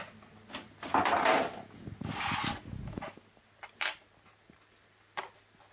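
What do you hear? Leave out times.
Small plastic toys being handled and set down on a tabletop: a series of light knocks and clicks.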